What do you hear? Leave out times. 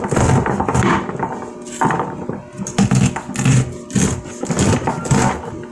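Kitchen knife slicing kernels off a raw ear of corn on a plastic cutting board.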